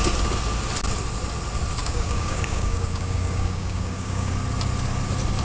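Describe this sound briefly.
Road and engine noise inside a moving car: a steady low rumble with a faint steady whine above it.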